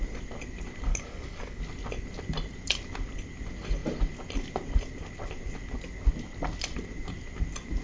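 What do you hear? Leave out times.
Close-miked chewing and wet mouth sounds of a person eating mutton liver curry with rice by hand.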